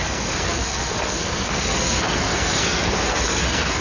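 Footsteps walking along a stony dirt path, soft irregular steps. A high, evenly pulsing buzz joins in the background about one and a half seconds in.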